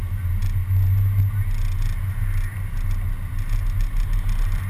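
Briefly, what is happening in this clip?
Steady low rumble of a city bus driving, with wind and road noise picked up by a camera mounted outside on the bus's front.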